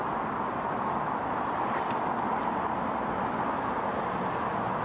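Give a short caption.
Steady road traffic noise from cars moving along a busy street.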